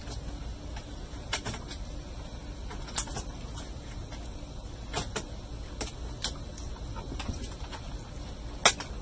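Scattered small plastic clicks and taps as a laptop keyboard is pressed and worked into its frame, with a sharper snap about eight and a half seconds in.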